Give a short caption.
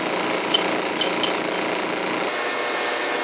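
A small motor running steadily.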